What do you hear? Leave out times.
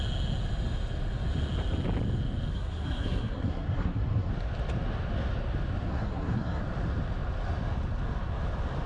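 Steady wind rumble on the microphone and road noise from riding.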